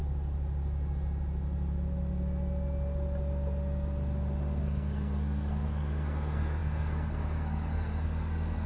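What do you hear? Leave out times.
Boeing 717's rear-mounted Rolls-Royce BR715 turbofans heard inside the cabin at taxi, from a seat right beside them: a steady low drone with a faint whine.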